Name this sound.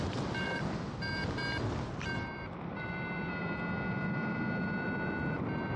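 variometer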